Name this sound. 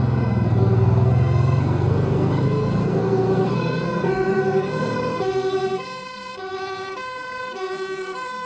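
siren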